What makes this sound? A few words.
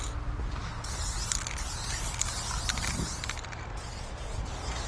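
spray can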